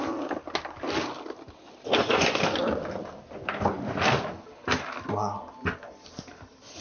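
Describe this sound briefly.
A person crawling through a tight attic opening.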